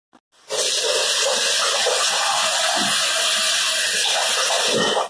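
Kitchen faucet running water into the sink: a steady rush that is turned on about half a second in and shut off near the end.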